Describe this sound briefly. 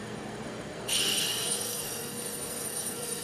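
Pedestal grinder running.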